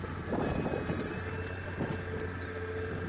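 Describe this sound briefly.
Engine of a heavy lifting machine running steadily while it hoists a cow on slings.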